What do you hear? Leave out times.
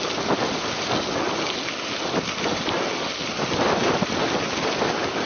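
Mountain bike tyres rolling over a gravel dirt road.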